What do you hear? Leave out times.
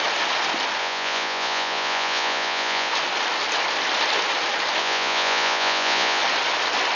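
Heavy rain falling steadily, an even dense hiss of drops on the roof and paved yard.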